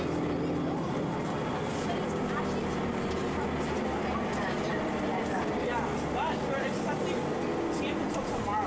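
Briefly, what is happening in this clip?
Inside a 2015 Nova Bus LFS city bus pulling away from a stop.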